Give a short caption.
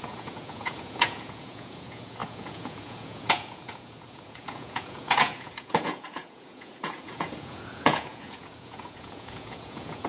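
Hands handling a Simplex horn strobe's plastic housing and its wiring: scattered sharp clicks and clatters, a few louder knocks among them, over a steady hiss.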